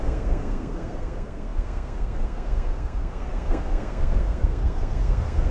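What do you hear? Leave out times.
Gulf surf washing onto the beach in strong wind, with gusts rumbling on the microphone's wind screen.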